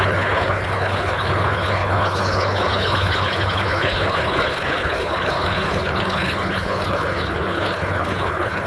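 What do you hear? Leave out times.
Steady outdoor background noise with a low hum, slowly easing off, and a few faint high ticks that come and go.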